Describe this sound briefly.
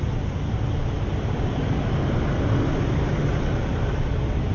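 Steady low rumble of idling diesel semi-truck engines.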